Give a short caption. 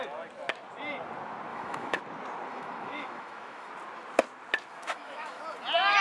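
Sharp knocks of a baseball in play.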